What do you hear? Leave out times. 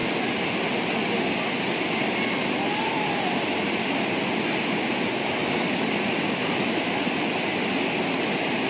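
Rushing river rapids pouring over rocks: a steady, unbroken roar of water.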